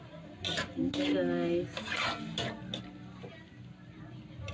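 A spatula scraping and knocking against a metal wok in irregular strokes while stirring pieces of beef skin and onion, over a light sizzle.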